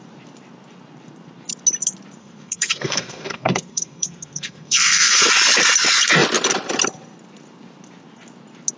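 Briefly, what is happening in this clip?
Lawn sprinkler's water jet sweeping past and spattering close by.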